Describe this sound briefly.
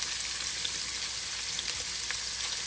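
Raw chicken skin frying in hot oil in a nonstick pot, with a steady sizzle full of small crackles.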